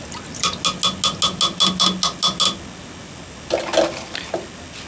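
Toilet brush worked rapidly against a porcelain marine toilet bowl: a quick run of about a dozen ringing clicks, about six a second. A few softer knocks follow as the brush is handled again.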